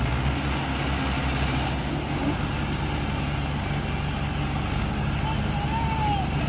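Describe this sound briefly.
Mahindra 575 XP Plus tractor's diesel engine running steadily at a low, even pitch.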